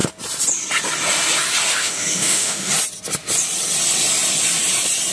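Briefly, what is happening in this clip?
A loud hiss of rushing air from an air-powered cleaning tool working over the car's floor carpet.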